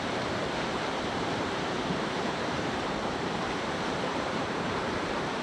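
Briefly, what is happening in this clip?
Steady rushing of a river's flowing water, an even unbroken noise.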